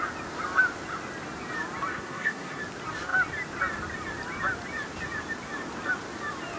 Soundscapes > Nature
Birds on the coast 3
Tascam DR-60 LOM Uši Pro (pair)